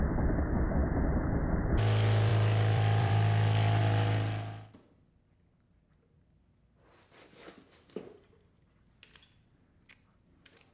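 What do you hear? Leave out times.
Vibratory tumbler running with a loud, steady noise.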